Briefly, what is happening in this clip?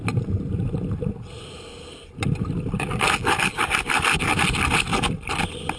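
Barnacle growth on a boat's keel being scraped off underwater.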